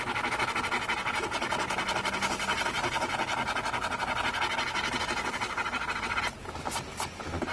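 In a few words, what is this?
scratch card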